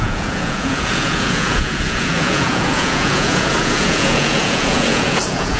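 Strong snowstorm wind buffeting the microphone: a loud, steady rush of noise.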